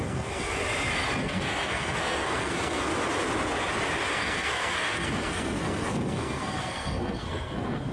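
NS Koploper (ICMm) intercity electric train passing: a steady rush of wheel and rail noise that builds about half a second in and eases off near the end, with a faint high wheel squeal.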